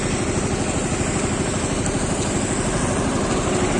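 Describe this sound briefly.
An engine running steadily, with a fast, even pulse and a thin high whine over it.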